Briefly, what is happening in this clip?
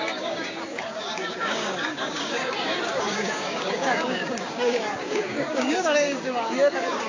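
Crowd chatter: many voices talking over one another at once, none standing out as a single speaker.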